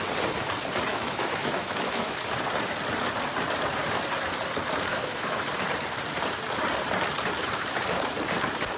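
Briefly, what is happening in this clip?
Heavy hail pelting a pickup truck, plastic wheelie-bin lids and the ground.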